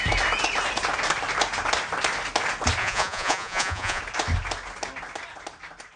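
Audience applauding with many hands clapping, the applause thinning and fading out toward the end.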